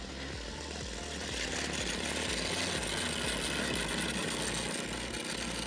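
The DLE 60cc twin petrol engine of a large RC Extra 330 running as the plane taxis past, growing louder for a few seconds and then fading near the end.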